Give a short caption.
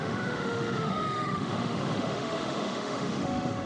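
Siren of a police escort pickup.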